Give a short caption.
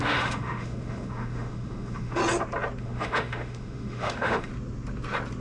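Scattered light clicks and rustles as plastic wiring connectors and a Posi-Tap are handled, over a low steady hum.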